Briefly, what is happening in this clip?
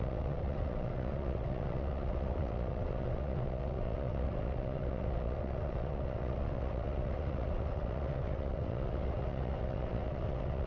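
Harley-Davidson Pan America's Revolution Max 1250 V-twin running at a steady pace while the bike is ridden, under a heavy, even low rumble of riding noise.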